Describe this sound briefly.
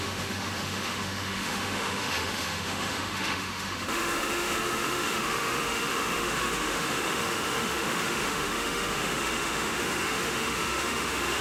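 Heavy dump truck's diesel engine running as its raised bed tips out a load of gravel and rock, with a few sharp knocks from the falling stones.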